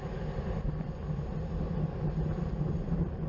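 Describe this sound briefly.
Steady rush of wind over the microphone of a camera riding with a racing bicycle at speed, a loud, unbroken rumble with road and tyre noise mixed in.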